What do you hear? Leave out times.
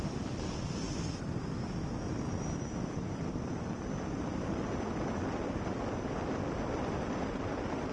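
Gas turbine of a 2000-plus horsepower river-racing jet boat running at speed, heard from the cockpit: a high turbine whine over a loud, steady rush of engine, wind and water.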